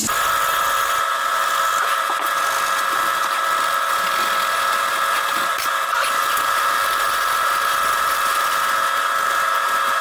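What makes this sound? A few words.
gunstock handling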